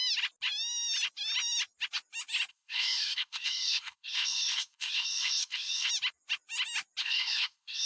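Pied triller (kapasan kemiri) giving a fast, busy run of harsh, nasal calls, about two to three notes a second, each note arching up and down in pitch, with only short breaks between them.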